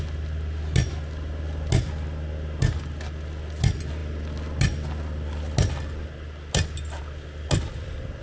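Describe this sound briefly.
Steel-plated hand tamper pounded down onto a crushed-rock gravel base, tamping it firm.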